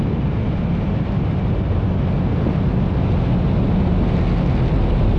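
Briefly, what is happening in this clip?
Ultralight airplane's engine and propeller running steadily with heavy wind rush on the microphone, as the plane comes in to land.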